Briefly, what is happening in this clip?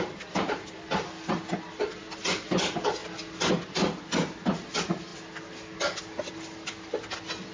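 A large butcher's knife chopping beef on a wooden log chopping block.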